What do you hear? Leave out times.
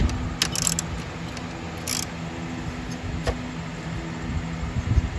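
Low, steady hum of a motor vehicle engine running nearby.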